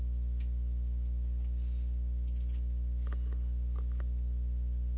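Steady low electrical mains hum with evenly spaced overtones, with a few faint short clicks around the middle.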